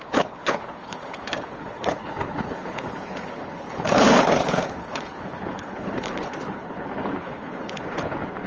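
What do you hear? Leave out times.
Road and traffic noise from riding an e-bike through city streets: a steady rolling rush with scattered rattles and clicks.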